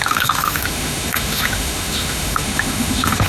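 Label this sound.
pouring juice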